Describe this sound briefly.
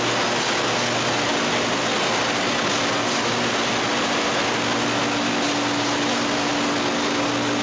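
Bangkok BTS Skytrain train standing at the platform, giving a steady hum with a low drone held throughout, over constant noise.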